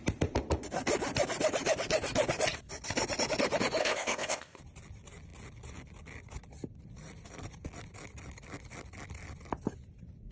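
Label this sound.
wood rubbing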